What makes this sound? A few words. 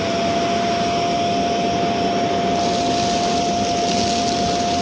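vacuum cleaner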